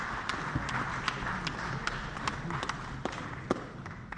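Audience applauding, with several sharp single claps standing out close by; the applause dies away near the end.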